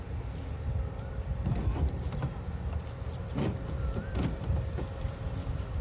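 Heavy diesel machinery heard at a distance: the engines of a bogged sugarcane truck and an excavator working beside it run with a steady low rumble and hum, with a few faint knocks and clanks.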